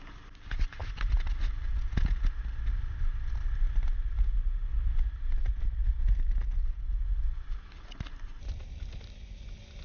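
Riding a motor scooter along a bumpy dirt lane: a steady low rumble of wind on the microphone with the small engine running, and scattered clicks and knocks. The rumble drops somewhat near the end.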